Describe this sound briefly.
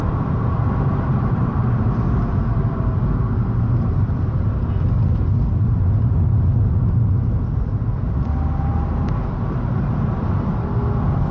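Car engine and road noise.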